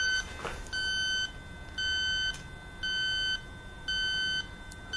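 Robinair LD7 refrigerant leak detector beeping at a slow steady rate, one half-second beep about every second.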